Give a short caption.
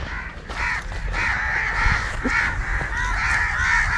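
A dense chorus of birds calling continuously.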